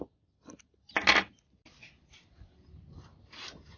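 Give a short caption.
Brass key sliding in and turning in a small handmade steel padlock, with small metal parts being handled: a run of sharp metal clicks and scrapes, with several short ringing clinks.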